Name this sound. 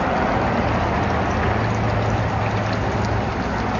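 outdoor ambience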